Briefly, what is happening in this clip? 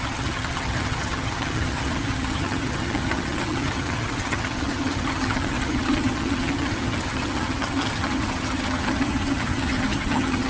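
Steady rain falling on several kinds of garden surfaces.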